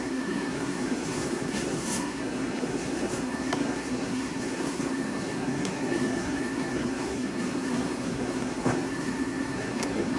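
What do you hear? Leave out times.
Scattered plastic knocks and clicks as the upper cover of a car's air-filter housing is handled and fitted.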